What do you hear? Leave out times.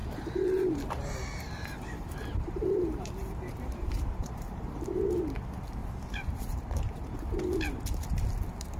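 Pigeons cooing.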